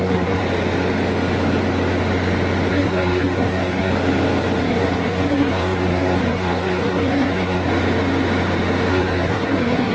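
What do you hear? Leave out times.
Steady drone of a small high-wing propeller plane's engine and propeller, heard from inside the cabin.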